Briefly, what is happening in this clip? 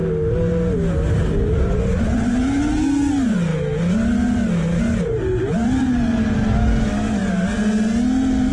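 FPV freestyle quadcopter's electric motors and propellers whining.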